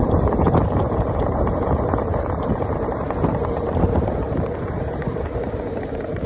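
Wind buffeting the microphone over the rumble of an electric scooter rolling along a paved street, steady throughout, with a few sharp knocks near the end.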